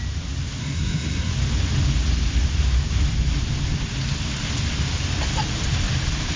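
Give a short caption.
Garden hose spray falling and pattering steadily, like heavy rain, with a strong low rumble underneath.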